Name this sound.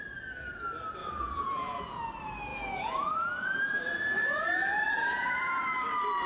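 siren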